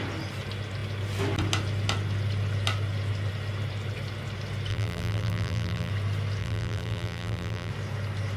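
Chicken qorma simmering over low heat, its oil separated from the gravy, with a steady sizzle and a few light clicks in the first three seconds, over a steady low hum.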